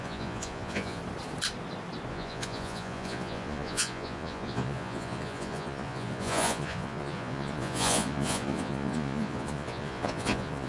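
Handling noises as parts of a homemade egg-turning tray are fitted together: a few sharp clicks and knocks, the loudest near the end, and two short scrapes around the middle, over a low steady hum.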